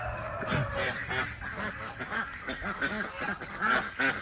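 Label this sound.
duck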